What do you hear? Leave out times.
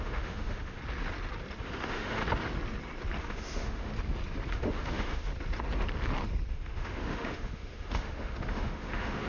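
Mountain bike descending a loose gravel trail at speed: wind buffeting on the action-camera microphone over tyres crunching on gravel and the bike rattling over rocks, a constant rumble with frequent small knocks.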